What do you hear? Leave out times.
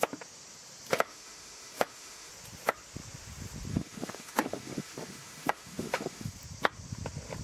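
Kitchen knife cutting a cauliflower into florets on a wooden board.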